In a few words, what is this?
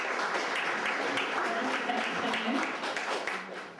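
audience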